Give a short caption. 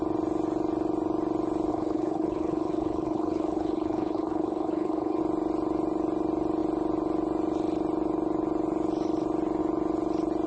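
Air compressor running with a steady motor hum and a regular pulsing beat, powering a spray gun for repainting furniture.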